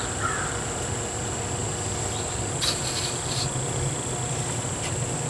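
A steady high-pitched insect drone, with a crow cawing a couple of times at the start and a few faint clicks about two and a half seconds in.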